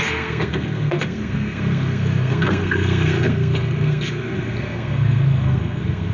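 A few sharp clicks and knocks from a removed plastic headlight unit being handled, the loudest about half a second in, over a steady low vehicle-engine hum.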